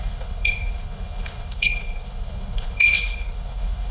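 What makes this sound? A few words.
metronome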